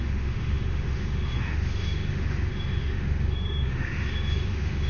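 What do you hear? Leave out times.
Forklift engine running.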